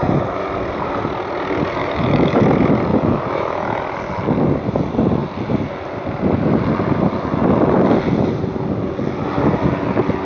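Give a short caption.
Helicopter flying a load of cut Christmas trees slung on a line beneath it, its rotor and engine noise rising and falling in several louder swells as it moves over the hillside.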